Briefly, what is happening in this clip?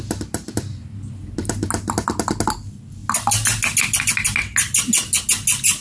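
Indian ringneck parakeet vocalizing.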